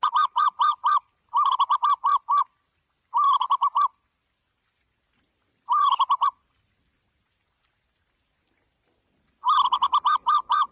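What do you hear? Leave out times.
Zebra dove calling.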